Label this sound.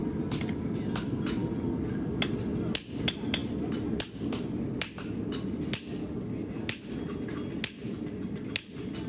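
hammer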